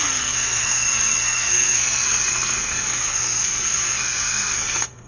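Cordless drill spinning a 3D-printed mixing paddle through fiberglass resin thickened with microballoons: a steady whine whose pitch drops a little just at the start and then holds. It cuts off suddenly about five seconds in.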